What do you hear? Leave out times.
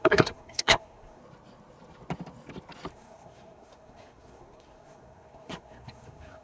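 Metal rotisserie spit and its prongs clinking, rattling and knocking against a stainless-steel roasting pan as a trussed whole duck on the spit is handled, in irregular clusters of sharp clicks with quiet gaps between. A faint steady hum runs underneath.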